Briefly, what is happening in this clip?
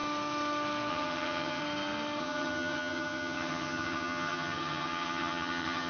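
Router spindle on a kit CNC machine running at a steady high pitch while it routes a wooden sheet, with faint whines rising and falling a few times as the cutting head moves.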